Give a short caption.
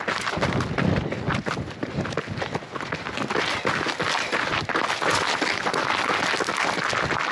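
Running footsteps on a narrow dirt and rock mountain trail.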